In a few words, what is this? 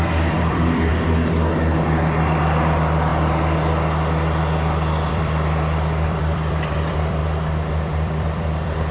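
lawn mower engine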